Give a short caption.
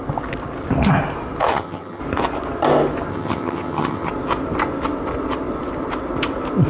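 A person eating: chewing, with scattered sharp clicks and taps of utensils against dishes.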